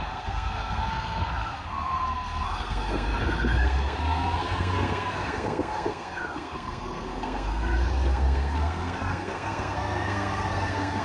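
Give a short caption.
Caterpillar wheel loader working: its diesel engine revs up and down, with a whine that rises and falls in pitch as the engine speed changes.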